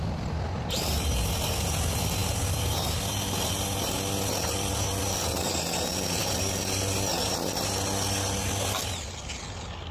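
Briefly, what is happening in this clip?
Electric string trimmer running in stretches, its motor whining as the line cuts tall grass.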